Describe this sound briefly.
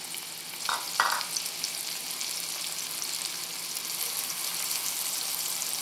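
Diced red onion sizzling steadily in hot oil in a wok.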